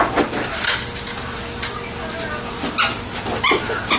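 A squeaky plush dog toy squeaks in short bursts as a German Shepherd chomps on it while carrying it, with about three sharp squeaks in the second half.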